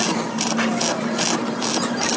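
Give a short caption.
Stick welding on a steel truck chassis frame: the electrode arc crackles steadily, with a steady hum underneath.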